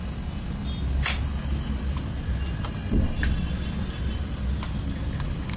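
Pink Fevicol glue slime being stretched and pressed by hand, giving scattered sharp sticky clicks and pops, the loudest about a second in, with a dull thump about halfway through. A steady low hum runs underneath.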